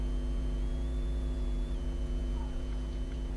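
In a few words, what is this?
electrical hum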